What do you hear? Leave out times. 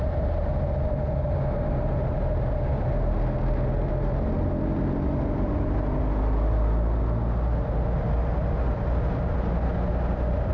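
A road vehicle driving steadily, with a constant low engine and road rumble.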